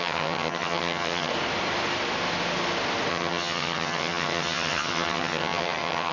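A 4000-tonne hydraulic open-die forging press at work on a red-hot ingot: a loud, steady noise from its hydraulic system, with a low hum of a few steady tones that drop out briefly partway through and then return.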